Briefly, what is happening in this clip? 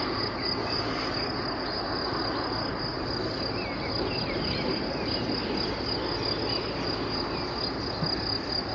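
Crickets chirping in a steady, high, pulsing trill.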